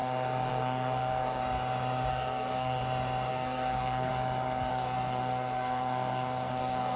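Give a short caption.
Gas-powered leaf blower engine running steadily, heard from about 165 feet away as a distant drone that grows gradually louder as it is approached.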